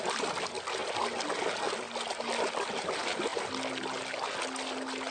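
Water sloshing and splashing continuously as a hand churns and scrubs a muddy toy in a tub of sudsy water, with many small splatters throughout.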